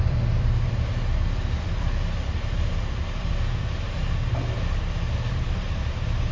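Steady low rumble with a hiss over it, an engine-like outdoor background noise with no distinct events.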